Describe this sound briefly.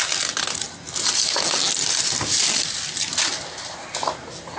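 Plastic shrink-wrap on an iPhone 6s Plus box being slit with a folding knife and torn off.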